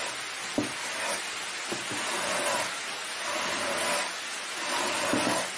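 Rustling and rubbing of wool roving being handled on a wooden workbench, coming in several swelling rushes, with two sharp knocks in the first two seconds.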